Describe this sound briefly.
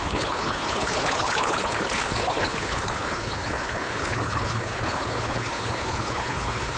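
Shallow creek water running over a riffle.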